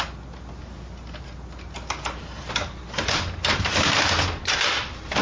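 Hard plastic clicking and rattling as a part is set back into the frame of an opened Kyocera FS-4300 laser printer. A few scattered clicks come first, then a dense clatter for about two seconds near the end.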